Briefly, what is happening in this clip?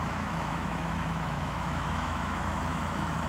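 Helicopter flying low overhead: its rotor and engine make a loud, steady din with a fast low beat.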